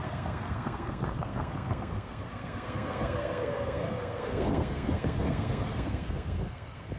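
Ford Endeavour SUV revving hard with its wheels spinning in deep, watery mud, flinging and splashing slurry. The engine note holds steady for a couple of seconds and is loudest about four and a half seconds in.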